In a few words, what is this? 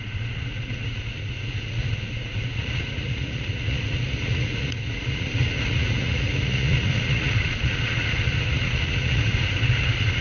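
motorcycle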